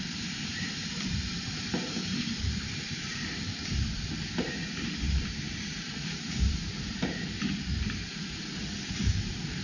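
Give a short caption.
Fitchburg 150 hp horizontal piston-valve mill steam engine running quietly and smoothly: a steady hiss of steam over a low rumble.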